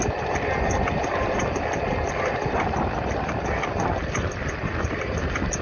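Wind rushing over the microphone and tyre rumble from a DIY electric scooter riding at speed on a paved path, with a faint, regular high ticking about four times a second.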